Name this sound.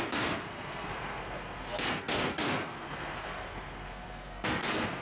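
chain gun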